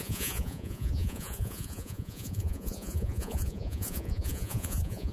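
Uneven wind rumble on the microphone over gently lapping water, with faint scattered crackles of handling close to the microphone.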